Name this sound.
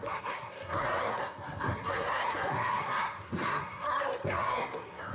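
haka chant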